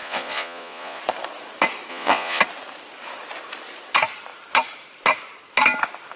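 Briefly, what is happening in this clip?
A small metal shovel scraping and chopping snow off frozen ground, an irregular run of sharp scrapes and crunches.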